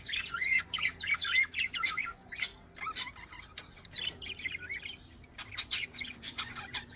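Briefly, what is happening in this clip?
Budgerigars chirping and warbling without a break: the breeding-season chatter played to bring budgies into breeding condition.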